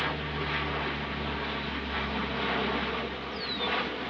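Four-engine turboprop military transport plane, a C-130 Hercules by its outline, droning steadily as it flies overhead, with steady low tones under its engine noise. A short high falling whistle sounds about three and a half seconds in.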